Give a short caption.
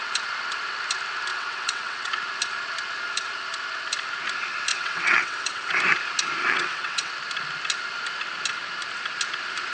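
Road traffic passing close by a stopped scooter.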